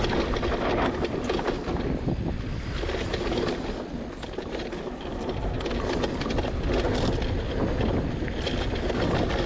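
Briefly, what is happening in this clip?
Intense electric mountain bike rolling fast down a dirt singletrack: the tyres rumble over the dirt and the bike rattles and knocks over bumps, a steady rumble with many small knocks.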